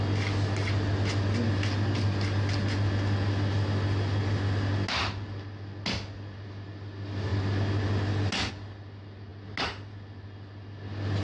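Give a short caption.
A heavy 3 kg forged butcher's axe chopping through beef ribs into a wooden chopping block, in sharp single chops grouped in clusters of three and four. A steady low hum runs underneath.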